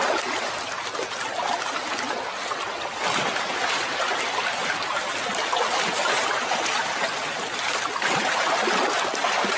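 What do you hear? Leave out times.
Lake water lapping and trickling steadily, with many small splashes.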